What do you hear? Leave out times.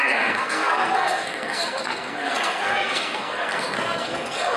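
Basketball dribbled on a hardwood gym floor during live play, a run of short bounces, over the voices of a crowd in the stands.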